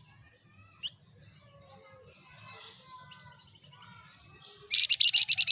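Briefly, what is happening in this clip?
A flamboyan songbird singing in bursts: about six fast chattering runs of rapidly repeated high notes, with soft twittering between them.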